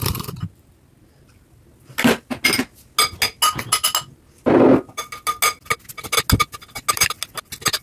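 Metal spoons clinking and scraping against a glass salad bowl as shredded carrot and apple salad is tossed: a run of quick, ringing clinks from about one and a half seconds in until near the end, after a brief scrape at the start.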